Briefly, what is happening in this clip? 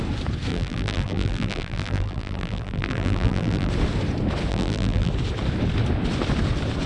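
Wind buffeting the microphone of a mountain biker's camera while riding downhill, over the rattle of the bike and its tyres rolling through dry fallen leaves.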